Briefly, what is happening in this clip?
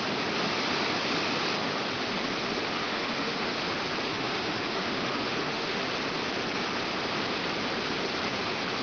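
Steady rushing of running water, even and unchanging throughout.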